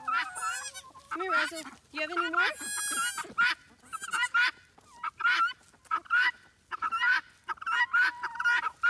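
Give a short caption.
Farm animals calling.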